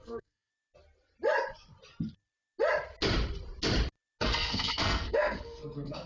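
A dog barking several times, with two longer, louder noisy stretches about three and four and a half seconds in.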